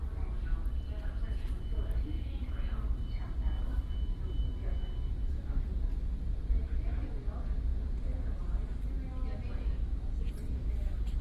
Banqiao Station, New Taipei City - In the high-speed rail station platform
In the high-speed rail station platform, Trains arrive and depart